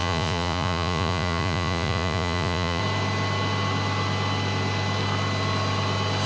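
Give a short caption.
Dental surgical suction unit running with a steady motor hum.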